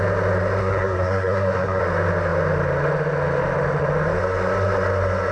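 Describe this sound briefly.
Blade 350 QX quadcopter's four electric motors and propellers whirring, heard up close from on board, with the pitch sliding up and down several times as the throttle changes in flight.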